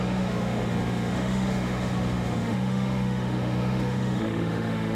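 Small outboard motor running steadily, pushing an inflatable dinghy along; its note shifts slightly a few times.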